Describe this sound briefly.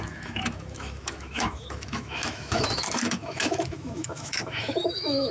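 Pigeons cooing, mixed with sharp metal clicks and clinks from a steel padlock and door hasp being unlocked and handled.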